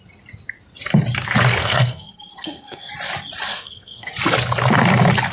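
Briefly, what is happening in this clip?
Lumps of dry red dirt crumbled by hand, the powder pouring and sprinkling into a pot of water in irregular bursts with short pauses between them.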